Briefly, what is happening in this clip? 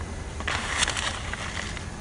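Crinkling of a plastic coffee packet being handled and opened, with coffee tipped out of it into a mug.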